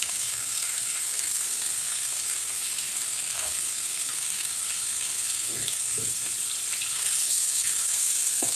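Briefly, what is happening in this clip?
Freshly washed chicken pieces sizzling in a steel pot of frying onions, a steady hiss, with a few knocks of a wooden spoon against the pot.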